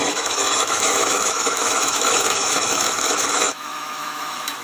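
Electric countertop blender running at full speed, blending milk, peaches and ice cubes in its glass jar. About three and a half seconds in it is switched off, and the motor winds down with a falling hum.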